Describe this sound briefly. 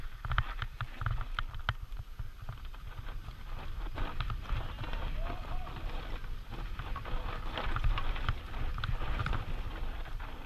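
Santa Cruz Nomad mountain bike running down a dry, rocky dirt singletrack: tyres crunching over dirt and loose stones, with irregular clattering and rattling from the bike and a steady low wind rumble on the microphone.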